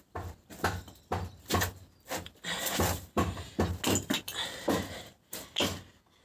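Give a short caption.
Irregular clatter of objects being handled and struck: sharp knocks, cracks and clinks coming in quick clusters with short silent gaps between.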